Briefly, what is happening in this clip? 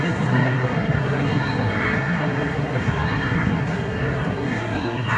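Bird calling outdoors.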